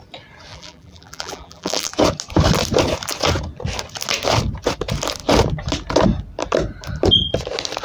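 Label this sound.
handling noise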